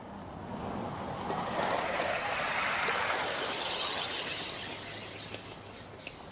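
Bare tender frame on two trucks coasting unpowered down a grade on 5-inch gauge track, its metal wheels rolling on the rails. The rolling noise grows as it approaches, is loudest about two and a half seconds in as it passes close by, then fades as it rolls away.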